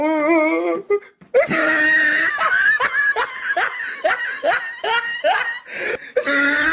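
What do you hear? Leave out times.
Loud, hearty laughter in rapid repeated 'ha-ha' pulses.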